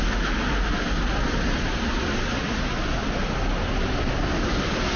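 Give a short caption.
Street traffic on a wet road.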